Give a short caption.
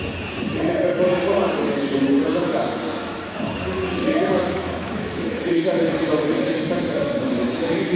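Basketball arena during a stoppage: crowd voices and a basketball bouncing on the hardwood court, echoing in the hall.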